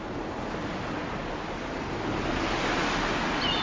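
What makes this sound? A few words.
wind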